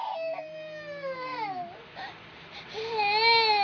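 A baby crying: a long falling wail, then a second wail starting near three seconds in.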